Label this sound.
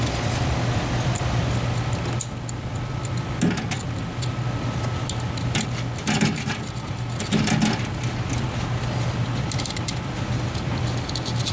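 screwdriver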